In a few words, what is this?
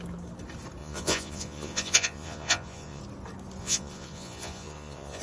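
breaker bar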